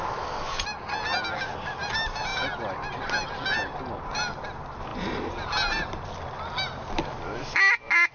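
Geese honking: many short calls overlapping throughout, then a run of five loud, separate honks close by near the end.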